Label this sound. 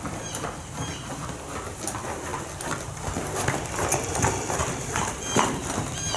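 horse hooves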